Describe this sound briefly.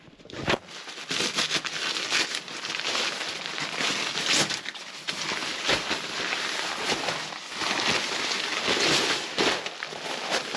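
Crinkling and rustling of a nylon Rapide SL inflatable sleeping pad as it is pulled from its stuff sack and unrolled onto the tent floor.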